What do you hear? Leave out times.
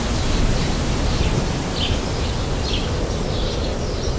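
Forest ambience.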